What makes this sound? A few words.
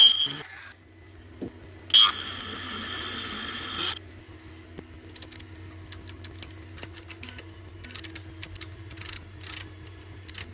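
rotary tool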